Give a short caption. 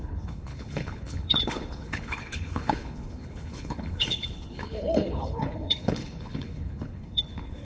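Tennis balls struck with rackets and bouncing on a hard court during a doubles rally.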